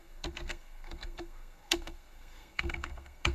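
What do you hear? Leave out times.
Typing on a computer keyboard: faint, irregular keystrokes in small clusters with short pauses between them.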